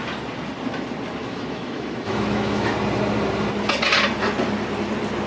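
Restaurant kitchen noise: a steady hiss, joined about two and a half seconds in by a louder, steady low hum, with a brief clatter of dishes about halfway through.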